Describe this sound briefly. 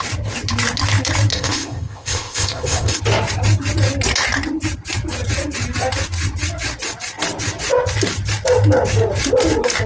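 Short hisses of an aerosol spray-paint can, about six in all, between steady rapid rubbing and dabbing of paper on the freshly sprayed paint.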